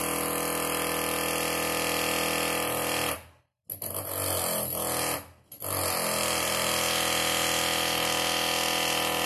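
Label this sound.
electric motor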